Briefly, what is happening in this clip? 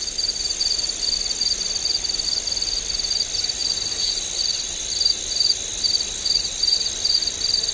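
Crickets and other insects trilling: steady high-pitched trilling with one insect pulsing in a rapid, even rhythm.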